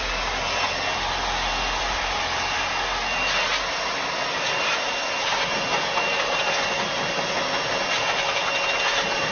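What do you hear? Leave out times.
Handheld electric blower running with a high whine and a rush of air, blowing dust out of a split AC's outdoor unit.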